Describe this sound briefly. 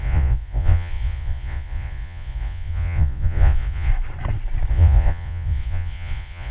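Wind buffeting an action camera's microphone during a fast ski descent, a heavy uneven rumble, with skis hissing and scraping through soft snow as the skier turns.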